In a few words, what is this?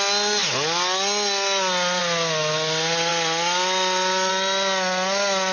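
chainsaw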